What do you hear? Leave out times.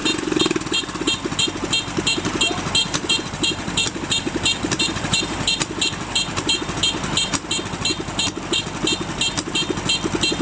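Kubota DC-93 Extra combine harvester's diesel engine running steadily with the machine's threshing gear turning.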